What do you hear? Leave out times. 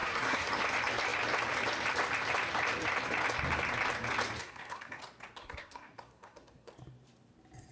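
Audience applauding.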